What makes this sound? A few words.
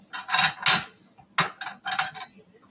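glass lid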